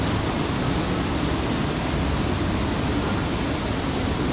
Rue du Craetveld, Bruxelles, Belgique - Les oiseaux
Sur ma terrasse.